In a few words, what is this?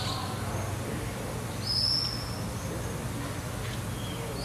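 chirps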